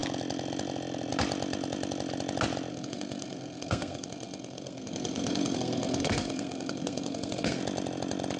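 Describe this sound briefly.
Husqvarna 560XP II two-stroke chainsaw running.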